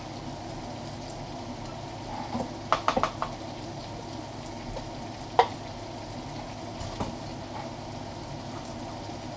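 Beef chunks sizzling steadily as they brown in a stainless stock pot, with a knife clicking on a cutting board as celery is diced: a quick run of three or four chops about three seconds in, then single taps now and then.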